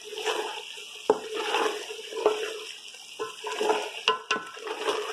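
Wet spinach and potato mixture being stirred and fried down with a wooden spatula in a metal pot: a steady wet sizzling and squelching, with several sharp knocks of the spatula against the pot. It is the bhuna stage, cooking off the remaining water so the oil rises.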